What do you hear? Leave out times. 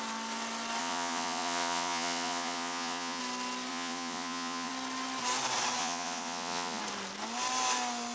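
Honda CRX's B20 VTEC four-cylinder engine running hard at race pace, heard from inside the cabin; the engine note holds high and dips and climbs again several times.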